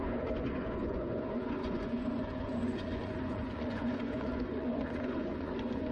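Wheels of an unpowered runaway car rolling along miniature railway track: a steady, loud rumble with a constant hum.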